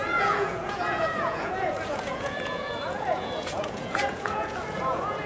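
Several voices shouting and calling over one another on a football pitch, players and touchline staff, with a few sharp knocks in between.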